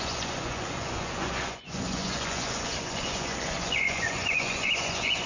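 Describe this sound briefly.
Food sizzling in a pan, with knocks and scrapes of a spoon stirring now and then.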